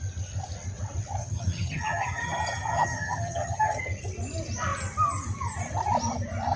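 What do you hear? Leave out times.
Farmyard poultry calling.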